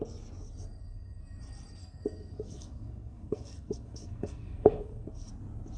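Dry-erase marker writing on a whiteboard: faint, irregular taps and short squeaky strokes as digits are written.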